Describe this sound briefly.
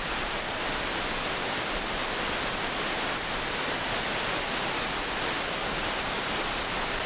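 Multi-tiered waterfall cascading over limestone ledges into pools: a steady, unbroken rush of falling water.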